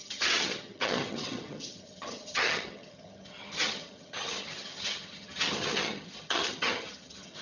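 Repeated short scraping and sliding noises, about a dozen irregular strokes, over a faint steady hum.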